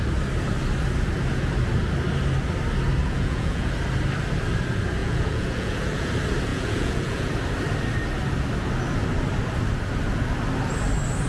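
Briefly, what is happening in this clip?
City street traffic: a steady, unbroken noise of passing vehicles.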